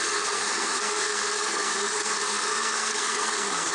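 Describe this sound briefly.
Electric mixer grinder (mixie) running, blending mango pieces with milk into a milkshake.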